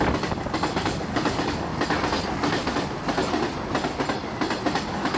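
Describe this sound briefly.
Indian Railways freight train hauled by a WAG-9H electric locomotive running past close by, its wagon wheels clattering rapidly and continuously over the rail joints.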